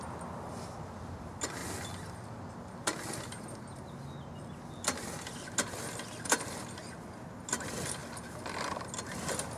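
A gas walk-behind lawn mower's recoil starter cord yanked several times, a short sharp pull sound every second or so, over a steady low outdoor background.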